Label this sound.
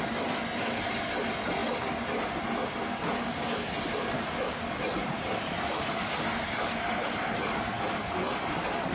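steam locomotive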